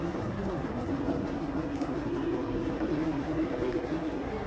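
Airbus A350-900's Rolls-Royce Trent XWB turbofans at taxi power as the airliner rolls along the taxiway: a steady jet drone with a held hum that fades a little near the end.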